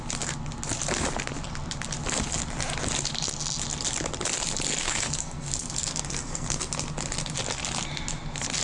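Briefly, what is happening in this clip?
Plastic shrink wrap crinkling and crackling continuously as it is handled and pulled off a new planner by hand.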